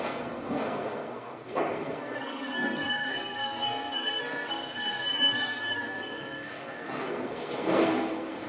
Refugehof, Leuven, Belgien - Leuven - Refugehof - Torentje - sound installation
At the Leuven Refugehof inside a small Pavillion - the sound of a sound installation by Rie Nakajima entitled "touching here and hearing it" - part of the sound art festival Hear/ Here in Leuven (B). The sound of small motor driven objecs and visitors.
international sound scapes & art sounds collecion